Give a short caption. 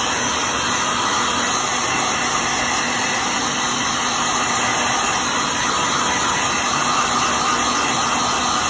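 Heat gun blowing with a loud, steady whoosh as it dries wet watercolour paint.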